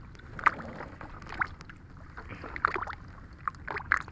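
Sea water splashing and dripping as a rope line of cottonii seaweed is hauled by hand out of the water beside a small boat: irregular short splashes and patters.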